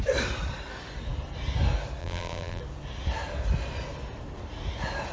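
Two people breathing hard, with short forceful exhales about once half a second in time with two-handed kettlebell swings, and a few low thuds.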